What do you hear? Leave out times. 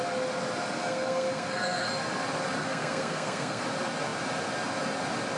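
Skoda SK 50A vertical turning lathe running with its large table turning, giving a steady whine.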